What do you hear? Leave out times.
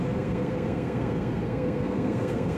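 Car driving, its steady engine and road noise heard from inside the cabin, with a faint steady hum and a few scattered sharp ticks.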